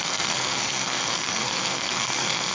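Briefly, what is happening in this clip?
Lit Bunsen burner flame giving a steady, even hiss.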